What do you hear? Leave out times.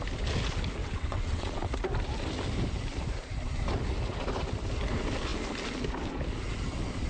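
Wind buffeting the camera microphone while a Propain Tyee mountain bike rolls fast down a wet, slippery dirt trail, with tyre noise and frequent small knocks as the bike goes over bumps.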